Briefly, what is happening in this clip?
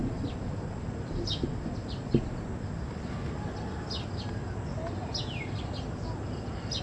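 Birds chirping.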